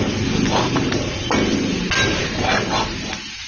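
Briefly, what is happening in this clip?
Boiled potato chunks and onion-tomato masala sizzling in a metal kadai while a metal spatula stirs and scrapes them, with sharp clinks of the spatula against the pan.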